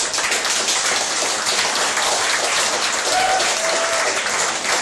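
Audience applauding at the end of a piece, the clapping breaking out suddenly and running on as dense, steady applause.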